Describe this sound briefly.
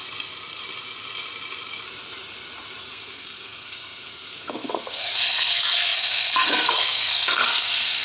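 Mushrooms and onions frying in a steel kadhai.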